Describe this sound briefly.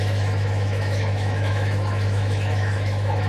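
Gorenje WA72145 front-loading washing machine.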